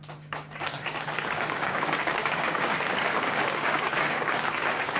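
Audience applauding: a few scattered claps at first, swelling within about a second into steady applause.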